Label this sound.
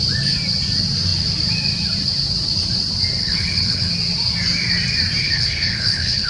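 insects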